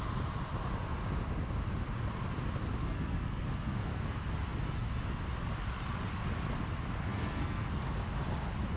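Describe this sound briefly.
Steady road noise from a car cruising at about 80 km/h on an expressway: a constant low rumble of tyres and wind with a softer hiss above it.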